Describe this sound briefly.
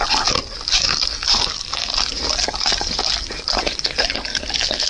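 German Shepherd chewing and tearing at roasted meat on the bone, a continuous run of close, wet crunches and clicks from its jaws.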